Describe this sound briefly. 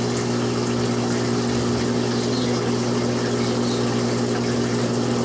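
Aquarium filter pump running: a steady motor hum over the even rush of circulating water.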